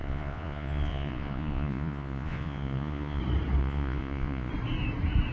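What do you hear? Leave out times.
Outdoor street ambience: a steady low rumble of road traffic, with a few faint, short, high chirps scattered through.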